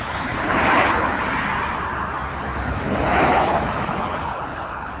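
Vehicles driving past, each a rush of engine and tyre noise that swells and fades, about a second in and again after about three seconds, over a low steady rumble.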